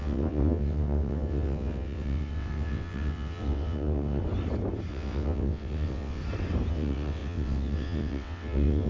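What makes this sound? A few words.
wind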